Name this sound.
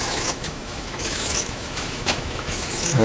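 scissors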